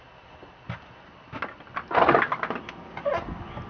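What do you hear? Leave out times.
Handling noise of a hand-held camera being carried about: scattered knocks, clicks and rustles.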